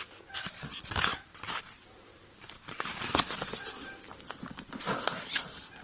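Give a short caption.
A5 copy paper being folded by hand into a paper airplane: irregular rustling and sharp little crackles as the folds are pressed and creased.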